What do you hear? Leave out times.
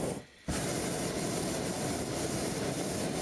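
Hot air balloon's propane burner firing in blasts.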